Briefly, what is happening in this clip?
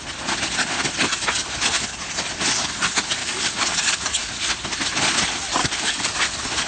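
Plastic snack wrappers crinkling and crackling as macaques grab and pull at the wrapped cakes, many quick sharp crackles.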